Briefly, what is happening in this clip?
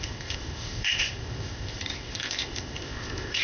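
Eggs cracked open one after another into a stainless steel bowl: scattered sharp clicks and taps of shell breaking and knocking on the bowl.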